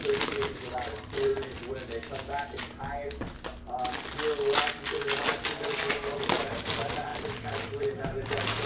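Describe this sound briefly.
Foil trading-card pack wrappers crinkling and tearing as packs are opened, with the light clicks of cards being handled.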